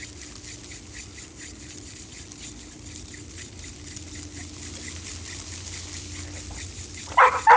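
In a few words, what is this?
dog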